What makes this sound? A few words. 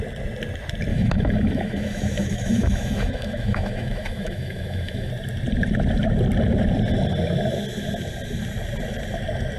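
scuba bubbles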